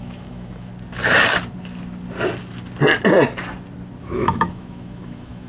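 Plastic Priority Mail envelope rustling and crinkling in a few short bursts as it is handled, over a steady low hum. A brief throat or voice sound comes about three seconds in.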